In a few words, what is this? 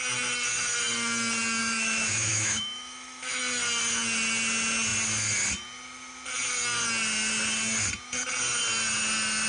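rotary grinder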